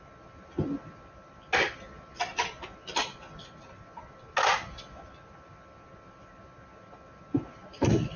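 Scattered irregular clicks and knocks, about eight of them, the loudest a little past halfway and near the end, over a faint steady high tone.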